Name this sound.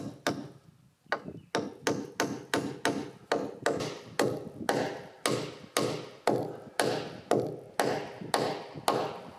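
hammer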